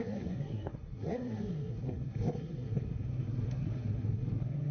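Rewaco trike's engine blipped three times, the pitch jumping up and falling back each time, then settling into a steady idle.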